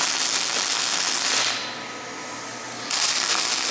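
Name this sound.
welder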